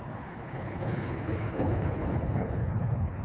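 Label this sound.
vehicle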